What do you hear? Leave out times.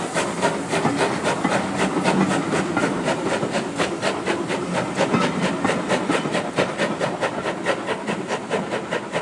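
Steam locomotive hauling coaches away.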